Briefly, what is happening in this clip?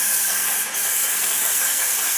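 Paint sprayer running: a steady motor hum under the hiss of paint spraying from the gun.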